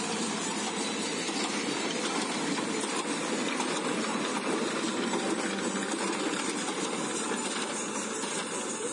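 A Mahindra tractor's diesel engine running under load as it drives a Mahindra Bale Master SQ 180 square baler picking up and baling straw, a steady mechanical noise without pauses.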